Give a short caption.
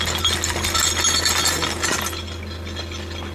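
Horse walking on a stony dirt track: irregular clinks and clacks of hooves on stones, over a steady low hum.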